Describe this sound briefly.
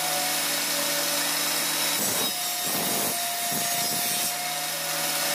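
Bench table saw running with a steady whine while pine pallet slat is cut, with repeated short rasps as the blade goes through the wood.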